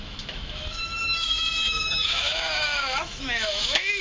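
A high-pitched, drawn-out voice: one held note starting about a second in, then a wavering call whose pitch slides up and down and falls away near the end, over steady outdoor background noise.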